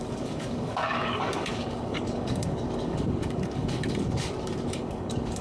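Small clicks and taps of a screwdriver and fingers working the plastic plug of a car starter's solenoid connector, with one louder, short scrape about half a second in, over a steady low hum.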